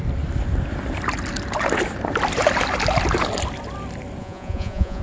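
Water lapping and sloshing close by over a low rumble of wind on the microphone, with a burst of splashing and sloshing for about two seconds in the middle.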